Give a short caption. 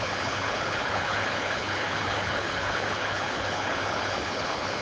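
Handheld hair dryer running, a steady rush of air over a low motor hum.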